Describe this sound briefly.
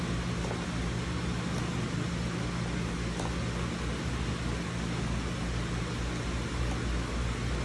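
A steady low mechanical hum with a constant hiss, with a few faint clicks scattered through it.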